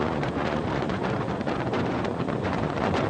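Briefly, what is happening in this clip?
Steady wind rushing over the microphone of a motorcycle cruising at road speed, with the riding noise of the bike mixed underneath.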